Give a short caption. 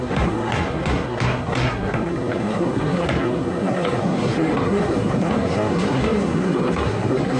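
Hand hammer striking a hot Damascus billet on an anvil to set a forge weld.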